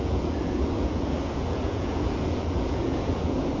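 Steady, low rushing of water flowing through a concrete spillway.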